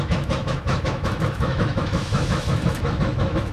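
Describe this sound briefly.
Replica Civil War-era 4-4-0 steam locomotive working under steam, its exhaust beating rapidly.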